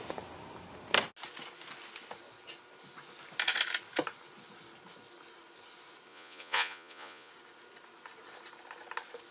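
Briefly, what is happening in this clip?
Paper and marker handling on a desk.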